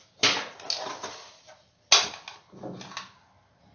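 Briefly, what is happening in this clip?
Kitchen knife cutting through a tray of stacked galash (phyllo) pastry sheets in an aluminium baking tray.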